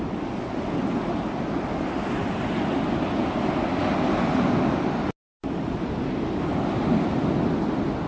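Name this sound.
wind and waves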